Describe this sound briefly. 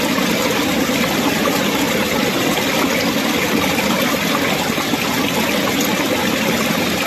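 Flowing water running steadily, with a few faint ticks.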